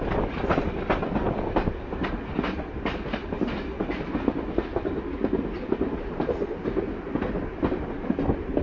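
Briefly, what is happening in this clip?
A moving passenger train heard from a carriage window: a steady rumble of wheels on rails, with frequent sharp clicks from the wheels running over rail joints.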